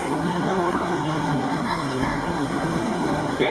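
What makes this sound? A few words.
race car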